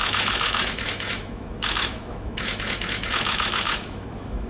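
Rapid clicking in four bursts: two lasting about a second each and two short ones near the middle and at the end.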